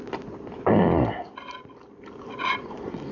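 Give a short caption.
A man chewing a mouthful of food close to the microphone, with small wet mouth clicks and smacks.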